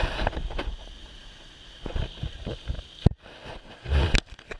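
Wind buffeting the microphone in irregular gusts, with low rumbles and a sharp knock about three seconds in.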